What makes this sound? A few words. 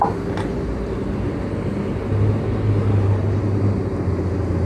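background hum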